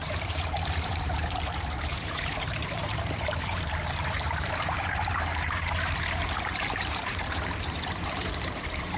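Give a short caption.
Water trickling along a narrow concrete channel, a steady running-water sound with a low rumble underneath.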